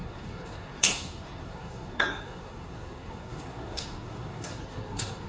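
A few short, sharp clicks and taps as lamps and small household items are handled, over a faint steady room hum. The two loudest come about a half and one and a half seconds in, with softer ticks near the end.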